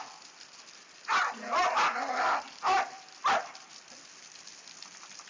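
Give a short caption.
Bull terrier barking and yapping excitedly in quick bouts of short barks as it leaps and snaps at the rain. A steady hiss of falling rain runs beneath.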